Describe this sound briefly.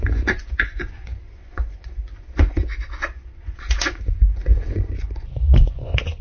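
Chef's knife cutting through stacked sheets of fried fish cake on a wooden cutting board: irregular knocks of the blade on the board with soft scraping.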